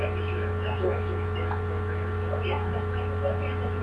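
Low steady electrical mains hum, with a faint, muffled voice leaking from a phone earpiece held to the ear.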